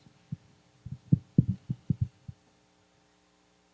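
Footsteps on a wooden stage floor: a cluster of faint, low thuds from about half a second to two and a half seconds in, over a faint steady hum.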